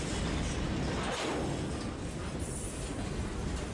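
Loaded grain hopper cars of a BNSF freight train rolling past close by: the steady rumble of steel wheels on the rails, with a brief louder swell of wheel noise about one and a half seconds in.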